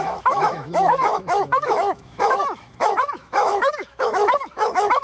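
Several hounds baying a bobcat they hold at bay on the ice: a loud, unbroken run of overlapping barks from more than one dog.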